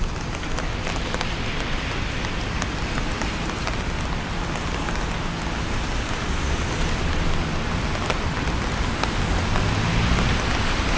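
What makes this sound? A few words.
rain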